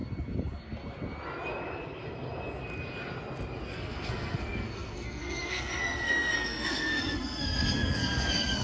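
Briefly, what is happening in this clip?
Lockheed U-2S reconnaissance jet's single turbofan engine as it flies past low.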